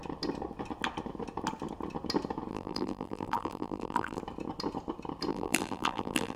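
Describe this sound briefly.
A stick or spoon stirring and clinking inside a glass coffee carafe.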